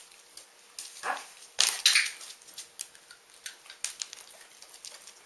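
Dogs making short vocal sounds while playing. A brief sound about a second in is followed by a louder, noisier one about one and a half seconds in, with scattered light clicks throughout.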